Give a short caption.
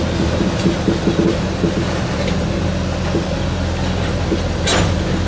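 Trackmobile railcar mover's diesel engine working hard as it moves a cut of covered hopper cars, its pitch shifting.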